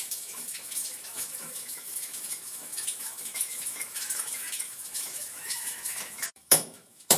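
A hand scraping and pulling crumbled plaster and brick rubble out of a hole broken into a thick wall: a gritty, crunchy rustle full of small clicks. Near the end it stops suddenly and two sharp knocks follow.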